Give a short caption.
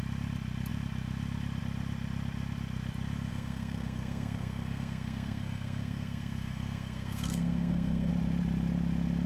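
Kawasaki Z750's inline-four engine through a G&G Moto2 short exhaust with its dB-killer fitted, idling and blipped on the throttle.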